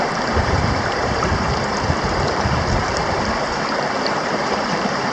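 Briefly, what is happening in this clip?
Shallow creek water running over rocks, a steady rushing.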